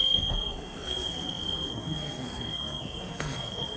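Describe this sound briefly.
Crickets chirping.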